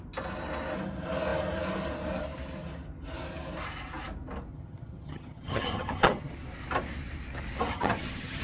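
A steel tube scraping as it is slid through the central tunnel of a VW Beetle floor pan, followed by a series of sharp clicks and knocks, the loudest about two-thirds of the way in.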